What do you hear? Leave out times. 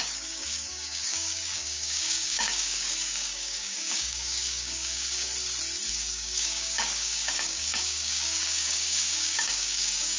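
Chopped vegetables sautéing in a pan with a steady sizzle, while a spatula stirs and scrapes against the pan in scattered clicks.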